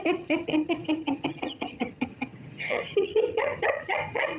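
A woman laughing in a fast run of short "ha" pulses. It breaks off about two seconds in, then starts again after a brief pause.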